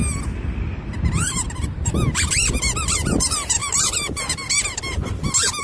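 Labradoodle giving rapid, high-pitched squeals and whines in excitement as it digs, over the rough scraping of its paws in sand.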